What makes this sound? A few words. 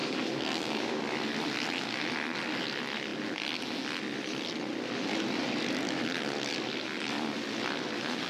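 motorcycle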